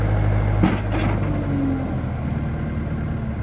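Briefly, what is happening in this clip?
JCB 3CX backhoe loader's four-cylinder diesel engine running steadily while the front loader bucket is raised and lowered.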